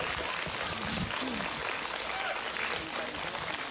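Audience applauding steadily, with a few faint voices heard through the clapping.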